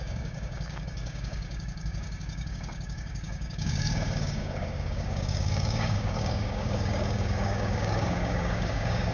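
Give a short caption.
Argo Avenger 800 8x8 ATV's V-twin engine running as the machine is driven, revving up and easing off.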